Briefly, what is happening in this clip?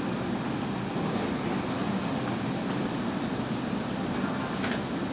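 Steady low rumble of commercial kitchen ventilation, with a few faint taps of a chef's knife slicing cucumber into strips on a plastic cutting board.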